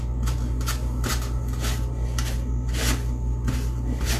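A large paintbrush spreading white chalk paint over a styrofoam craft pumpkin: a series of short brushing swishes, about two a second.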